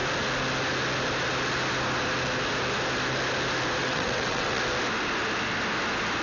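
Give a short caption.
Electric motor and propeller of a Multiplex Easy Glider RC model plane running steadily in flight, heard through a camera mounted on the plane, loud and distorted with rushing air.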